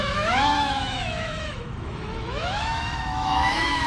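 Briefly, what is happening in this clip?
Emax Eco II 2306 2400kv brushless motors on an FPV freestyle quadcopter, spinning Ethix S3 props, whining as the throttle is punched and eased.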